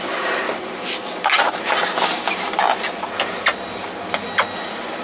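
Handling noise: a brief burst of rustling, then an irregular string of sharp clicks, starting about one and a half seconds in and stopping a little past halfway.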